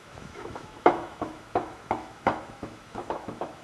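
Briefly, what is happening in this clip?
A metal spatula scrapes and knocks against a metal kadhai as wheat flour is stirred and roasted in ghee.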